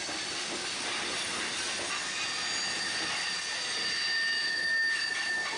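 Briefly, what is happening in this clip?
Freight train cars rolling past on the rails, a steady loud clatter of wheels on track.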